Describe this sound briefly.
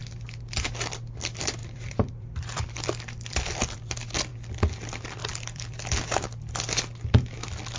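Wrapping and cardboard of a 2017 Topps Chrome Jumbo baseball card box crinkling and tearing as the box is opened and the packs inside are handled. An irregular run of crinkles, rips and small taps.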